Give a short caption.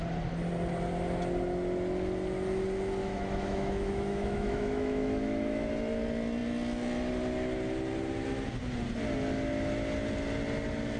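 Honda S2000's four-cylinder engine heard from inside the cabin while driven hard on track.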